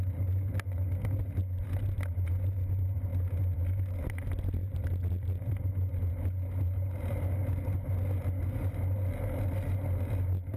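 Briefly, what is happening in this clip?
Steady low rumble of a moving bicycle picked up through a seat-post-mounted GoPro Hero 2: tyre, frame and mount vibration carried into the camera, with frequent small clicks and knocks.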